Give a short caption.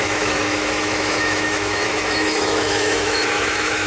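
A couple of light knocks.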